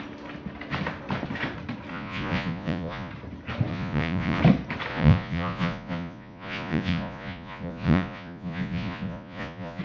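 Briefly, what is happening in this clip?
A corgi's claws clicking and scrabbling on a hardwood floor in quick, irregular taps, with a few louder thumps as it darts about.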